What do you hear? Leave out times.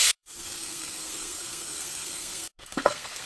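Pot of noodles cooking over an open wood fire: a steady hiss with small crackles from the fire and the boiling pot.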